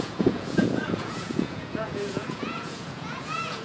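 Background chatter of visitors' voices, with a few short high-pitched calls that sound like children, but no clear words.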